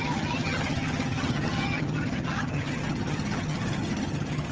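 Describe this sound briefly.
A small engine running steadily with a fast, even rumble, under people's voices calling out.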